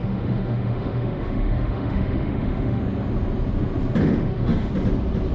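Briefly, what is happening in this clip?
Elevator car travelling down one floor, giving a steady low hum and rumble.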